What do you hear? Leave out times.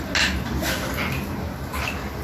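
Muddy floodwater splashing and sloshing across a house floor as someone wades through it, in uneven surges.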